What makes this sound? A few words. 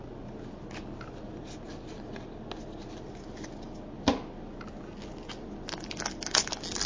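pack wrapper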